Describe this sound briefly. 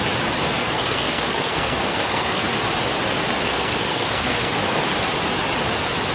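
Heavy rain falling in a steady downpour on metal roofs, trees and a wet paved yard.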